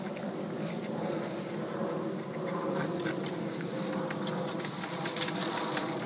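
A dog rustling and scratching through dry fallen leaves, a continuous crackling with many sharp little crunches, loudest about five and a half seconds in.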